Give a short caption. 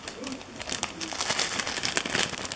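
Thin clear plastic bag crinkling and rustling in the hands as it is pulled off a phone wall charger, with many small irregular crackles throughout.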